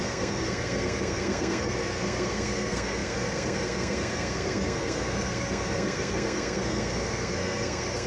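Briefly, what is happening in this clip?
Inside the cab of an FS E652 electric locomotive under way: a steady running rumble of wheels on rail.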